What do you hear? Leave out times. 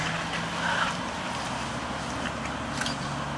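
A capybara chewing leafy branches, with a few sharp snaps, over the steady whir of electric fans.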